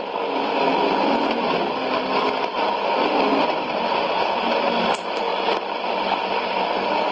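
Long-distance shortwave AM reception on 6100 kHz through the Sony ICF-2001D's speaker: steady hiss and static, with a weak broadcast signal barely showing through the noise. There is a sharp static crackle about five seconds in.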